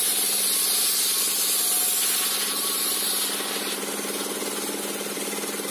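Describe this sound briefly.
Homemade table sawmill's large circular saw blade ripping timber, a steady high hiss of the cut over a continuous engine-driven mechanical drone.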